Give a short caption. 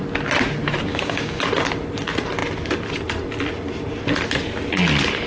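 Clear tape being pulled from a desk dispenser and torn off, with paper packaging handled and pressed down on a countertop: an irregular string of taps, clicks, rustles and short rips.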